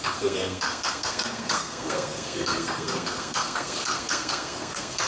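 Chalk tapping and scratching on a blackboard as an equation is written: a faint, irregular run of sharp clicks.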